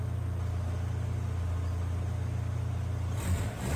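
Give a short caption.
1997 Subaru Legacy wagon's 2.2-litre flat-four engine idling steadily.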